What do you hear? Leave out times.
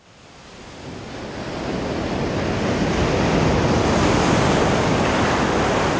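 Sea surf breaking on a beach with wind, the wash swelling and ebbing.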